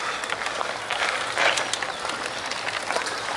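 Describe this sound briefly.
Mountain bikes coming closer over a rocky dirt trail.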